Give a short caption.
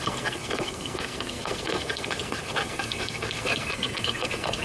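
Knife whittling a small wooden dish by hand.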